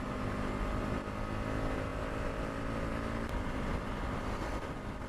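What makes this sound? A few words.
motorcycle engine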